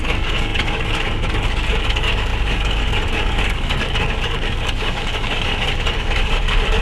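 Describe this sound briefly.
Heavy rain drumming steadily on a car's roof and windscreen, heard from inside the cabin, with a low rumble underneath.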